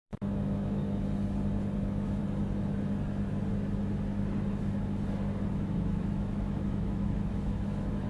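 Rasch RHE 2 chocolate egg foiling machine running: a steady mechanical hum with a low drone, cutting in suddenly with a short click just after the start.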